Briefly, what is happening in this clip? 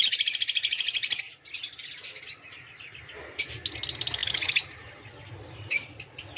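Lutino peach-faced lovebirds chattering.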